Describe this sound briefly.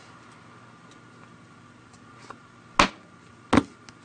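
An iPhone box being unboxed.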